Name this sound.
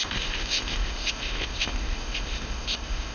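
footsteps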